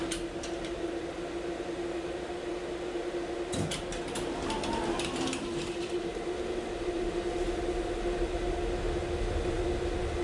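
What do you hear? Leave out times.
Tatra T4D tram with a B4D trailer running along the track, with a steady hum and the wheels clicking and clacking on the rails.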